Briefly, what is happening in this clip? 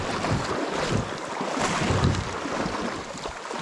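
Wind buffeting the microphone in irregular gusts over the rush of a shallow, fast-flowing creek.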